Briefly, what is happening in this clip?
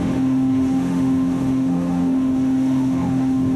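Speedboat engine running at a steady cruising drone, one unchanging pitch, over a constant rush of water and wind as the hull crosses the chop.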